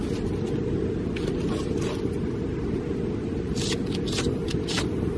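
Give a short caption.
Steady wind rumble on the microphone.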